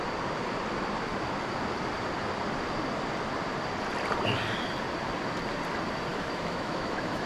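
Steady wash of river water close to the surface, mixed with wind on the microphone, with a few small splashes near the end.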